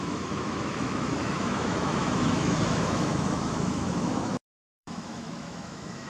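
Steady rushing outdoor background noise that swells a little around the middle, drops out completely for about half a second about four and a half seconds in, and comes back somewhat quieter.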